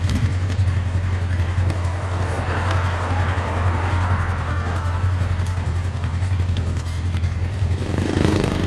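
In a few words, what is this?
motorcycle engine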